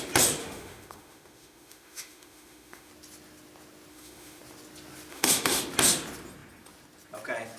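A boxer throwing a three-punch combination twice, with a quick, sharp breath forced out on each punch: three bursts in under a second at the start, and three more about five and a half seconds in.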